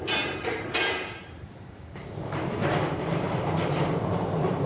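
A few sharp metallic clanks with a ringing tone from steel rigging gear, then from about two seconds in a steady low rolling rumble, typical of machine-skate rollers carrying a heavy load over a concrete floor.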